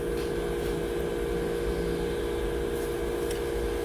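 Steady machine hum made of several close, level tones, with a low rumble underneath.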